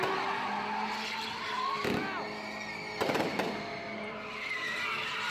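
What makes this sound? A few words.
fireworks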